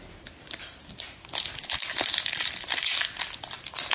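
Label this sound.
foil wrapper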